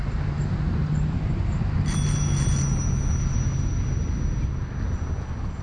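Wind and road rumble from riding a bicycle. About two seconds in, a bicycle bell is rung twice in quick succession, and its high ring lingers for a few seconds.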